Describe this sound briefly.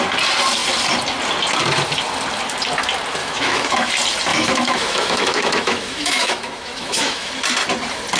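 Chicken nuggets frying in a deep fryer's hot oil, a steady bubbling hiss, with scattered clicks and knocks from handling at the counter.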